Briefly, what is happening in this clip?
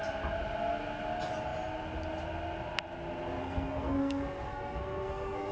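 Interior running sound of a JR E233-6000 series electric train: the traction motors and inverter whine in several tones over the rumble of wheels on rail, the lower tone slowly rising in pitch as the train gathers speed.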